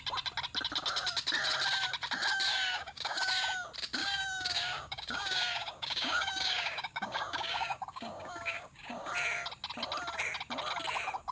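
White-breasted waterhen calling: a harsh, gliding 'kru-ak' call repeated about one and a half to two times a second.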